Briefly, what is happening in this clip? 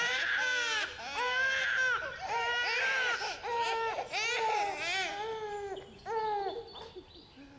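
A baby crying.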